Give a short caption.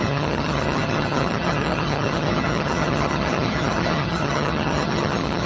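A vehicle engine running steadily under an even hiss.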